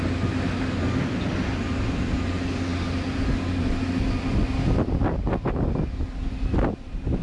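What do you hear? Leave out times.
John Deere 350D LC excavator's diesel engine running steadily under load with a steady whine, while its bucket digs and swings asphalt. Scattered knocks and clunks of the bucket and broken asphalt slabs come through.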